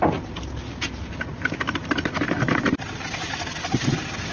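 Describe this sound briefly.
A few sharp knocks and clicks of a metal tin of wood finish being handled on the workbench.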